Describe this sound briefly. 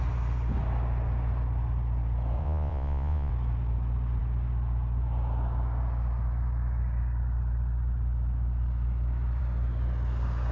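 Car engines idling with a steady low rumble.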